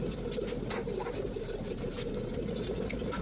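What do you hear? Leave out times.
Tap water running steadily, with a few sharp clinks.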